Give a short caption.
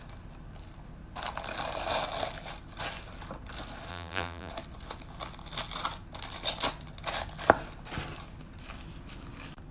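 Hands packing an order: scattered taps and clicks of plastic and cardboard, with paper crinkling and tearing.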